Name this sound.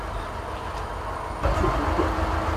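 car engine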